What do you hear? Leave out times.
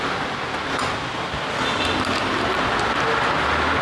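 Scattered metallic clicks and taps as a car's front wheel is handled, over a steady hum of road traffic.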